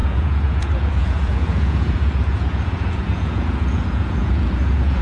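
Steady low rumble of an approaching Pakistan Railways ZCU-30 diesel-electric locomotive.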